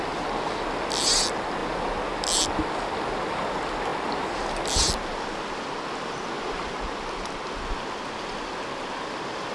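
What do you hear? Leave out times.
A river running high after rain, its current rushing steadily over rocks and riffles.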